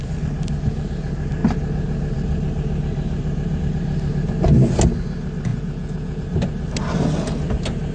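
Van engine idling, a steady low hum, while it drives the DC-DC charger. There are a few knocks, the loudest about five seconds in.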